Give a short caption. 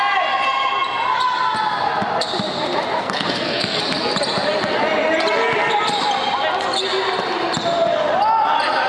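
A basketball bouncing on a court under a loud, steady babble of many overlapping voices.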